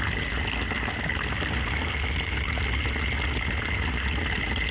Sound effects > Objects / House appliances
A looping version of a recent hydrophone recording requested by a fellow member.
sink, hydrophome, water, tap, bathrrom